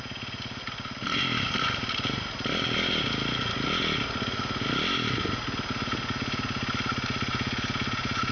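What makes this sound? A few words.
motorcycle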